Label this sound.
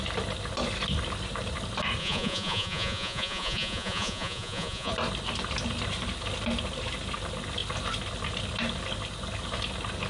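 cooking utensil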